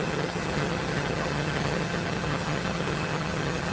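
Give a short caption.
Steady engine and tyre noise heard from inside the cabin of a car driving along a paved highway.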